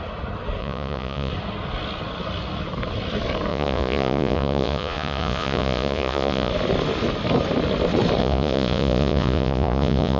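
Tractor-trailer truck running along the road, a steady engine rumble and road noise that grows louder as it approaches, loudest near the end.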